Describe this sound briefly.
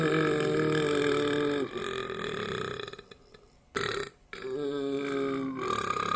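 A man burping on purpose.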